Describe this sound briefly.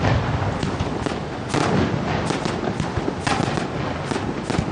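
Daytime aerial fireworks bursting overhead.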